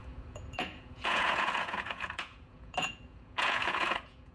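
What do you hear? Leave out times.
Plastic laundry basket rattling and clinking in about a dozen short, irregular bursts.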